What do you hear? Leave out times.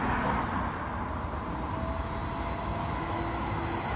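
Brookville Liberty modern streetcar running past on street track, an electric whine slowly falling in pitch over the rumble of wheels on rail.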